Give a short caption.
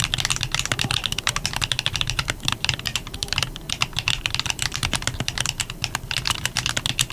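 Continuous, fast typing on a Klein Mont Cervin custom mechanical keyboard with factory-lubed Kinetic Labs Candy Vanilla switches, each keystroke a distinct click.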